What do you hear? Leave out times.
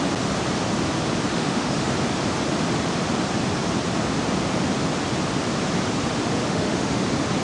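A steady, even rushing noise that runs without a break.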